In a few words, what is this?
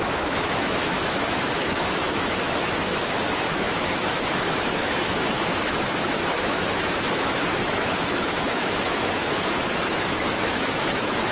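creek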